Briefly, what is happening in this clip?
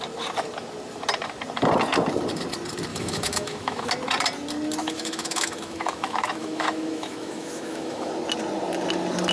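Clicks, knocks and clatter of hand tools and metal pulleys being worked on a mower deck.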